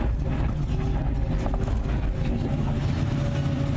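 Liebherr R 944 C excavator's diesel engine running under load, heard inside the cab, with a steady hydraulic whine over a low hum. A few knocks and scrapes come in the first couple of seconds as the bucket digs into crushed rock.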